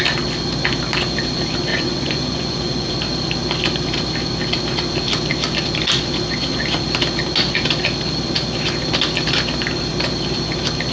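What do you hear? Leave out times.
Pembroke Welsh Corgi gnawing a caribou antler.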